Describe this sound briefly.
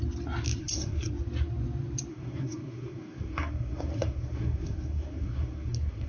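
Pistachio shells cracking and clicking as they are pried open by hand: faint, irregular sharp clicks over a steady low hum.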